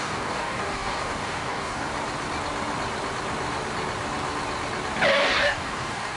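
A steady rushing hiss with a faint low hum under it, and one short horn blast about five seconds in.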